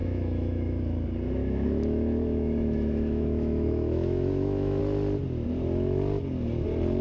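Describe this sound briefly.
Can-Am Outlander 800 ATV's V-twin engine being raced, revving up and falling back again and again as the throttle is worked, with scattered knocks and clatter.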